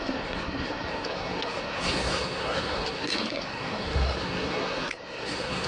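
Knife shaving and scraping a wooden stick in short strokes, over a steady rush of flowing river water; one sharp click a little after halfway.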